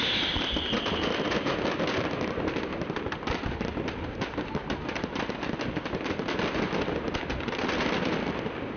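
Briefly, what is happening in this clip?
Aerial firework shells bursting in a dense, continuous barrage of bangs and crackling.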